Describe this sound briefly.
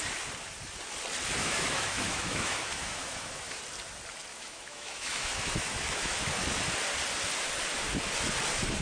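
Small waves washing onto a sandy beach.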